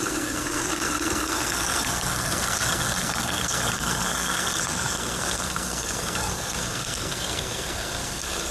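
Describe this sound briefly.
HO scale Krokodil model electric locomotive running on the layout track: a steady whir of its motor with hiss and scattered clicks of wheels on rail.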